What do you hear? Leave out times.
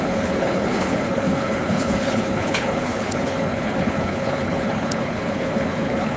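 London Underground Jubilee line 1996 Stock train running along open track, heard from inside the carriage: a steady rumble and hum of wheels and traction motors, with light clicks over rail joints.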